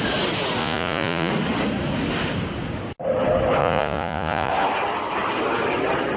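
Loud, steady jet engine noise from a fighter jet flying overhead. It drops out suddenly for an instant about halfway through, then carries on.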